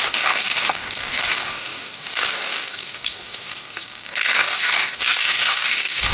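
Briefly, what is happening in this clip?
Water gushing from a hose into large aluminium cooking pots, splashing as they fill.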